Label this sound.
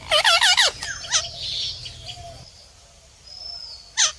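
parakeet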